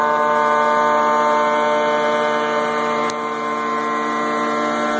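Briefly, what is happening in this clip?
CNC router spindle running at speed with a 1-inch bullnose bit profiling the edge of a Corian solid-surface slab.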